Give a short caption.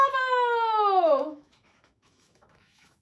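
A woman's high-pitched voice calling out drawn-out cheers of "Bravo!" several times, the last call sliding down in pitch.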